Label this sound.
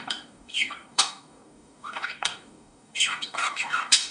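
budgie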